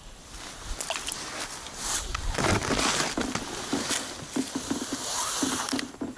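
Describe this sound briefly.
Rustling of heavy winter clothing and boots shuffling and crunching in snow on the ice, with scattered small clicks and knocks.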